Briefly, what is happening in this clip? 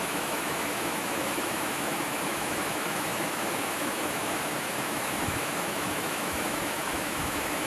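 Waterfall pouring down onto rocks: a steady, dense rush of falling water.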